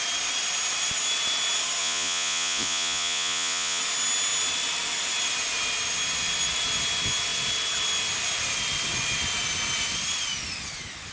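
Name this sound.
motor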